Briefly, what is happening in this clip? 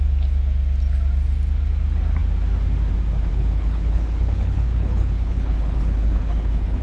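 Ram 2500 Power Wagon driving along a dirt forest track, heard from inside the cab: a steady low rumble of engine, drivetrain and tyres, with a few brief clicks and scrapes.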